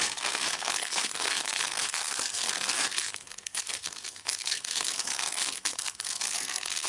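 Thin plastic toy bag crinkling as it is torn open by hand and the toy is pulled out of it.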